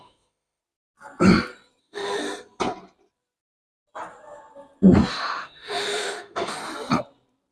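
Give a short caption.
A weightlifter's short, forceful breaths and grunts as he presses on a seated shoulder press machine, about eight in all, with dead silence between them.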